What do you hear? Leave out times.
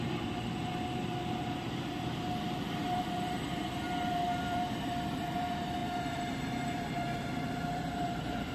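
Heavy mining dump truck diesel engines and drivetrains running.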